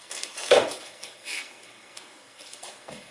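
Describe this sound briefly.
A British shorthair cat's paws thudding and scrabbling on a hardwood floor as it leaps and lands: a few soft thumps.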